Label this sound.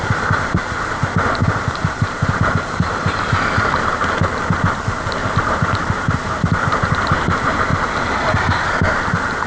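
microphone thumps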